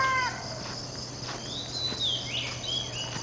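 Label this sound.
rooster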